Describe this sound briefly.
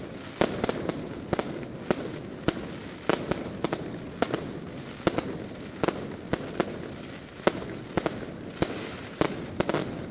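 Mascletà.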